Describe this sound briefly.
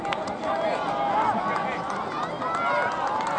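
Young baseball players' voices shouting and calling across the field, several at once and overlapping, with scattered sharp clicks.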